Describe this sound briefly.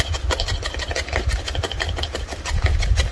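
Cold Steel Finn Hawk knife blade shaving a stick of split firewood into feather-stick curls.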